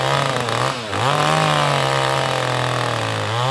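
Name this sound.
chainsaw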